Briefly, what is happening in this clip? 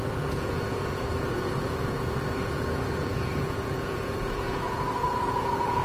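Exhibition hall ambience.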